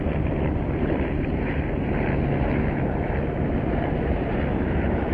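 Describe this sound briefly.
Distant highway traffic.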